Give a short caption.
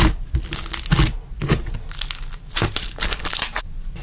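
Slime being stretched, kneaded and poked by hand: a dense, irregular run of sticky crackles, small pops and tearing sounds as the slime pulls apart and air pockets burst.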